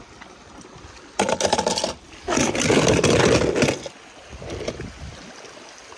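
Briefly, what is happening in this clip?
Two bursts of clattering and scraping.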